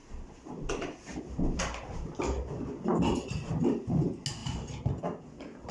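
Irregular clinks, knocks and rustling: metal hand tools in a carpet fitter's tool pouches and work clothing as he moves about.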